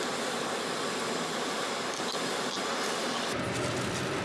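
Steady rushing noise in a car cabin, with a few faint crisp clicks about two seconds in that fit tortilla chips being bitten and chewed.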